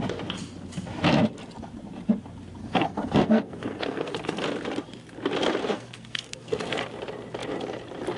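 Plastic Bruder toy garbage truck rolled over rough exposed-aggregate concrete, its wheels rattling and scraping in uneven bursts, with a few sharp plastic knocks.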